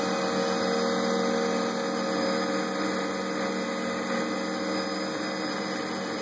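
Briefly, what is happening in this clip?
RepRapPro Mendel 3D printer running a print: its stepper motors and hot-end cooling fan give a steady hum of several tones.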